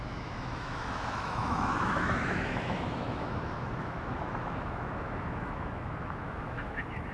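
A vehicle passing by over a steady low rumble of traffic, swelling to its loudest about one and a half to two and a half seconds in and then fading away.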